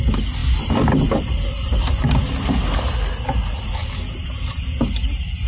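Handling noise in a small boat on the water: irregular knocks and splashes over a steady low rumble.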